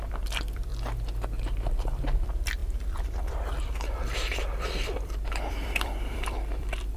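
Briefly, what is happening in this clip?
Close-miked eating: chewing and crunching crispy fried tempeh and vegetable fritters and raw bird's eye chilies, with many small crunches.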